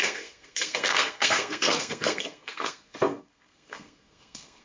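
Paper flour bag crinkling and rustling in a quick series of short rustles as flour is shaken out of it to dust a silicone baking mat. The rustling stops about three seconds in, followed by a couple of faint taps.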